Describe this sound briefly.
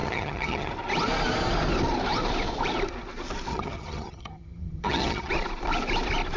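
Traxxas Rustler 4x4 RC truck's brushless motor, run on a Castle Sidewinder 4 ESC and a 3S LiPo, whining up and down in pitch as the truck accelerates and slows, over a loud rush of tyre and wind noise at the onboard camera.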